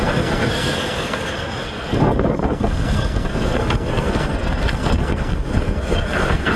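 Roller coaster train running along its track, a loud steady rumble mixed with wind on the microphone. Near the end comes a short burst of hiss lasting about a second.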